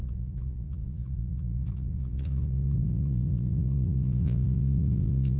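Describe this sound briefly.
Car engine and road rumble heard from inside the cabin while driving on wet pavement.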